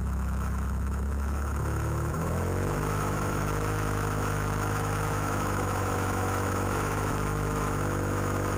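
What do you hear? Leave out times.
Can-Am Renegade ATV engine running hard at speed over sand dunes.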